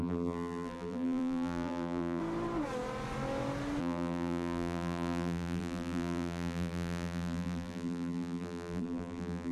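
Nissan GT-R's twin-turbo 3.8-litre V6, freshly tuned with downpipes, intakes and a race tune, heard from inside the cabin as the car pulls. The engine note climbs, drops sharply about three seconds in at an upshift, and climbs again. It then drops and eases lower over the last few seconds.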